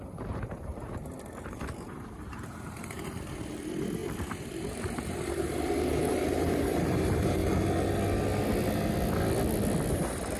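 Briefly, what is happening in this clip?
Motorcycle engines running on the move, with wind rushing over the microphone.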